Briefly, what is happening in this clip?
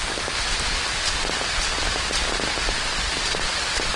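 Heavy tropical rain falling on dense rainforest foliage and a wet dirt trail: a steady hiss with many close, irregular drop impacts.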